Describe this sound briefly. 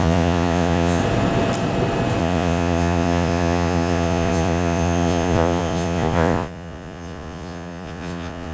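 A Southeastern Class 375 Electrostar electric multiple-unit train slowing to a stop at the platform, its loud running noise carrying a whine that falls steadily in pitch as it brakes. A few sharp clicks follow.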